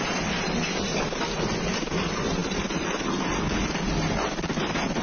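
Tornado wind with driving rain, a loud, steady rushing noise heard from indoors through a window.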